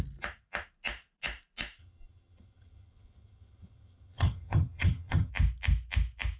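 Screwdriver handle tapping on a Bing 33 carburetor to jar its stuck diaphragm cover loose. About seven sharp knocks come roughly three a second, then a pause of about two seconds, then a faster run of knocks at about four a second.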